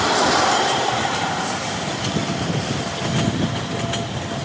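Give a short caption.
ER2 electric multiple unit pulling away past the platform.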